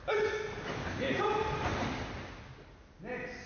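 A voice shouting three short, pitched calls, about a second apart and then after a longer gap, echoing in a large sports hall.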